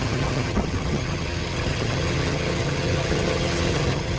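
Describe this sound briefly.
Honda Innova 125's small single-cylinder four-stroke engine running steadily under load as the scooter climbs, pulling nicely, over a heavy rumble of wind and road noise.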